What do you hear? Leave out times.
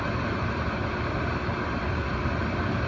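A torch flame playing on a glass bottle inside a microwave oven, with a steady hum.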